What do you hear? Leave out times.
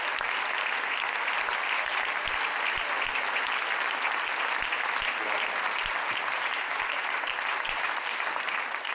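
A large theatre audience applauding, long and steady.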